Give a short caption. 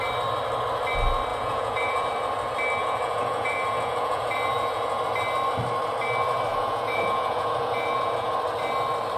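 Sound-equipped HO-scale model diesel locomotive running with its train: a steady diesel engine sound from the locomotive's speaker.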